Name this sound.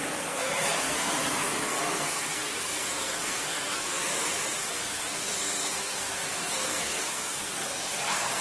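gas torch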